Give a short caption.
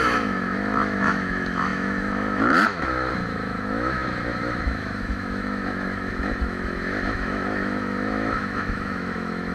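Honda CRF150R dirt bike's single-cylinder four-stroke engine riding along, revving up and down again and again with the throttle.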